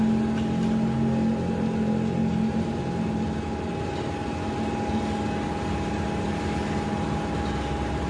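Workshop air compressor running steadily: a constant low hum with a steady whine above it.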